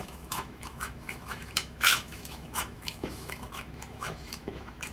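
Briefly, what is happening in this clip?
Close-miked biting and chewing of crispy fried chicken.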